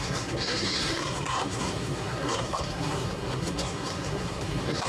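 Nylon fabric and webbing of a tactical vest being handled as a pouch is fitted onto it: soft rustling and scraping, with a few light clicks and one sharper click near the end.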